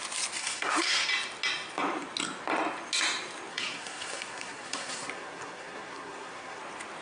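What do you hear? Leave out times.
Handling noise of a blood pressure cuff set: the fabric cuff and rubber tubing rustle, with several clicks and knocks against a hard tabletop.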